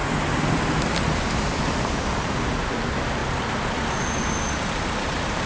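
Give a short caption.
Steady street traffic noise: cars and a city bus running past.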